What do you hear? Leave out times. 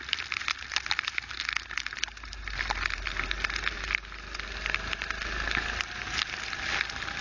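Onboard sound of a kart engine running on a wet track, its pitch rising faintly several times as it accelerates, under a dense steady crackle of rain and wind hitting the camera.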